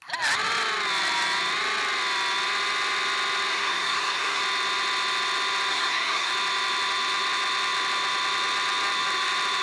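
Hubsan X4 mini quadcopter's four small motors and propellers spinning up from rest for take-off, heard through a camera strapped to the drone. It starts suddenly, its whine swoops and settles within the first two seconds, and it then holds a steady, loud, high whine as the drone hovers.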